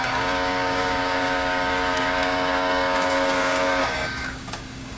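Kodak Kodavision 8mm camcorder's tape-threading mechanism whining steadily as it unloads the cassette on its own, stopping abruptly about four seconds in, with a low hum carrying on underneath. Unloading the tape unbidden on leaving playback is a fault the owner can't explain.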